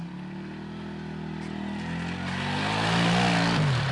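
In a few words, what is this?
ATV engine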